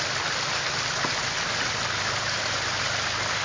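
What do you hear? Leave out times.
Hot spring water running steadily down a mineral-crusted rock face in a shallow cascade.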